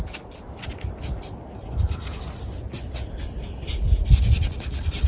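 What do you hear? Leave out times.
Small paintbrush scratching and rubbing over paper in short, quick overlapping cross-hatch strokes, working gouache paint into the sheet, with a few low handling bumps.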